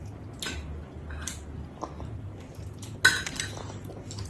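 Steamed crab being eaten by hand: small cracks and clicks of crab shell being picked apart, with light clinks of shell and cutlery against plates and bowls. A sharper click stands out about three seconds in.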